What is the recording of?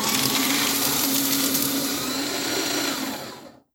Sound effects > Objects / House appliances
MACHOffc-Samsung Galaxy Smartphone, CU Paper Shredder, Start, Shred Paper, Stop Nicholas Judy TDC
A Fellowes paper shredder starting, shredding paper and stopping.
paper, paper-shredder, Phone-recording, shred, start, stop